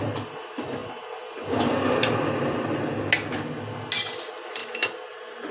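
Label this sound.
bending machine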